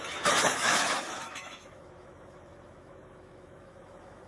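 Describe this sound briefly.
Crumpled metal plate scrap clattering and scraping as a hydraulic grab drags it out of a truck trailer.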